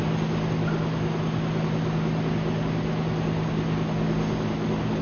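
Steady machine hum with two strong low tones under a noisy whir, and one short click just after the start.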